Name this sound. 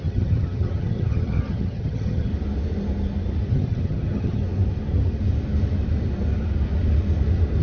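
freight train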